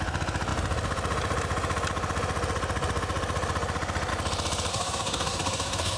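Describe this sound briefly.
VST Shakti 130 DI power tiller's single-cylinder diesel engine running steadily with a fast, even knock, its rotary tines churning soil.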